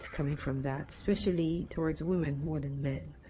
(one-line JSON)
{"title": "City Library, Hamm, Germany - Rwanda is a women’s country …", "date": "2014-06-16 15:35:00", "description": "The noise of the bus terminal outside the library got a bit overwhelming… so we pulled to chairs in a far away corner of the library and continued with our conversation. Here, Carole tells us about the 1994 Genocide in Rwanda from a woman's perspective…\nWe are with the actor Carole Karemera from Kigali, Rwanda was recorded in Germany, in the city library of Hamm, the Heinrich-von-Kleist-Forum. Carole and her team of actors from the Ishyo Art Centre had come to town for a week as guests of the Helios Children Theatre and the “hellwach” (bright-awake) 6th International Theatre Festival for young audiences.\nCarole’s entire footage interview is archived here:", "latitude": "51.68", "longitude": "7.81", "altitude": "66", "timezone": "Europe/Berlin"}